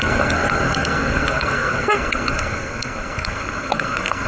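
Motorcycle horn giving one brief, stuttering beep about two seconds in; the horn is faulty, its relay having gone bad, so it does not sound properly. Scattered sharp clicks and a steady hiss run underneath as the bike rolls along.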